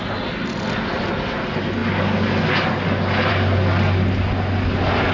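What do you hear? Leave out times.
Airbus A400M's four TP400-D6 turboprop engines and eight-bladed propellers droning steadily as the aircraft flies past.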